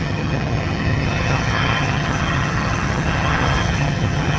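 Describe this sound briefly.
Boeing 757's two jet engines running at taxi power.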